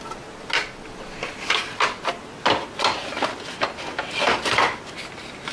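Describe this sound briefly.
Hard plastic clicks and knocks as a watercolour palette case and a plastic paint palette are handled and set down on a perforated plastic cart shelf.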